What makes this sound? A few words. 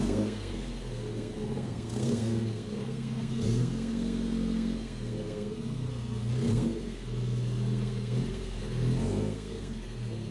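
truck engine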